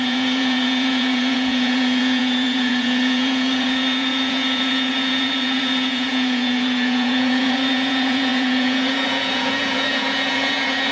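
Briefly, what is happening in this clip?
MEAT! Your Maker 500-watt electric meat grinder running steadily, a motor hum and whine, while it grinds chilled cubes of beef.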